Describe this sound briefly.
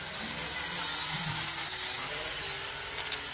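Small toy quadcopter drone in flight, its motors and propellers giving a high whine whose pitch wavers up and down as it is flown.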